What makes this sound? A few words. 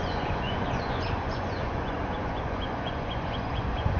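train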